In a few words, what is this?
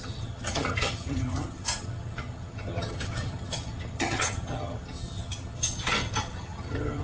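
brake line handling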